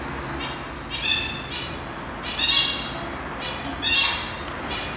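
Short, high-pitched chirping animal calls repeated over and over, with three louder ones about a second and a half apart.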